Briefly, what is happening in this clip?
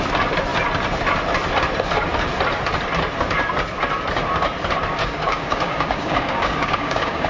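GWR small prairie tank steam locomotive hauling coaches past: a steady working rumble and clatter with a fast even beat.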